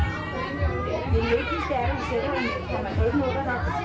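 A crowd of children's voices chattering and calling over one another.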